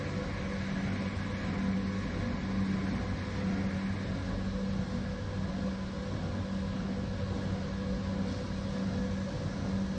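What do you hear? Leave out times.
Corrugated-carton converting machine running, its feeder and conveyor belts moving board: a steady machine noise with a low hum and a few constant higher tones, never changing pace.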